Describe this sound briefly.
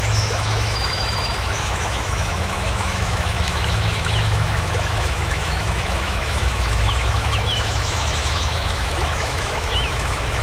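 Steady outdoor ambient noise: an even rushing hiss over a low rumble, with a few faint, short high chirps.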